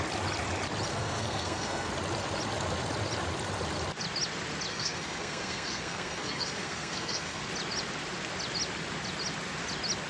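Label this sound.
stream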